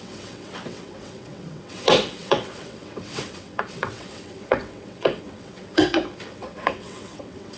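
Sharp hard wooden clacks and knocks, about eight in all and irregularly spaced, the loudest about two seconds in, as small wooden boxes and a wooden stick are handled and knocked together.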